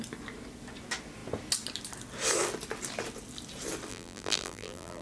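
Biting into and chewing corn on the cob: moist crunching of the kernels with scattered sharp clicks.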